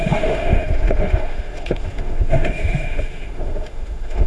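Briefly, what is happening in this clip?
Underwater sound picked up by a camera housing in shallow, wave-stirred water: a steady low rumble and gurgle of surge with many small knocks.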